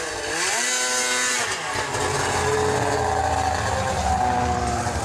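Arctic Cat ZR 800 snowmobile's two-stroke engine revving, its pitch rising about half a second in, then dropping. It then runs loud and steady as the sled passes close by.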